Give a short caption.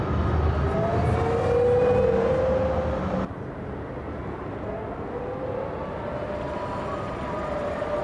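Electric motor of the BMW C1-E concept scooter whining as it rides, its pitch rising and falling with speed, over road and street noise.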